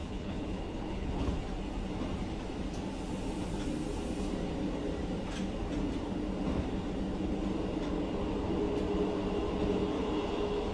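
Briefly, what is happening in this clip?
Diesel multiple unit running along the line, heard from inside the driver's cab: a steady engine drone mixed with wheel-on-rail noise, with a few sharp clicks.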